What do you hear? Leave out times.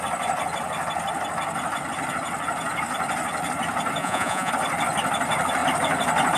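Tracked rice combine harvester running under load while cutting and threshing standing rice: a steady engine and machinery drone that grows gradually louder as the machine comes closer.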